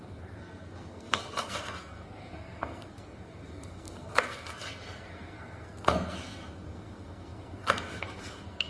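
Kitchen knife knocking and scraping on a wooden cutting board as a green chilli is slit lengthwise, with a short knock every second or two.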